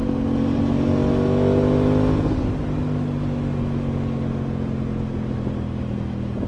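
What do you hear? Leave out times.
Aprilia Tuono 660's parallel-twin engine under way on the road.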